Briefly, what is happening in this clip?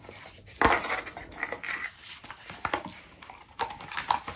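Handling of a card deck with its box and booklet: irregular rustling, scraping and light knocks of card and paper.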